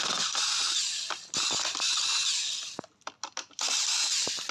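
Cordless electric screwdriver running in three short bursts, each about a second to a second and a half, backing screws out of a robot vacuum's plastic base. A few light clicks fall between the second and third bursts.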